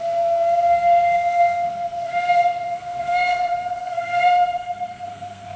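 Miniature railroad locomotive whistle blown in one long steady blast on a single note with bright overtones, swelling and easing a few times before fading near the end.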